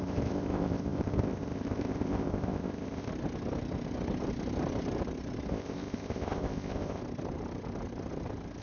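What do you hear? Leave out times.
Vehicle engine running steadily while riding over beach sand, over a continuous rushing noise.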